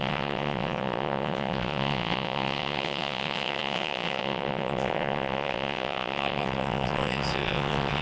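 A motor vehicle's engine hum, steady and low, stepping down slightly in pitch about two seconds in, under the voices of a crowd.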